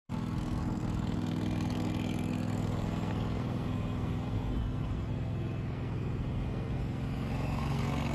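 Cruiser motorcycle engine running steadily as it rides alongside a car, heard with road noise; it cuts in suddenly after a brief silence and its pitch rises slightly near the end.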